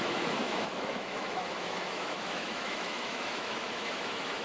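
Steady rush and rumble of road and wind noise inside a passenger wagon being driven along a road, with faint muffled voices in the first second.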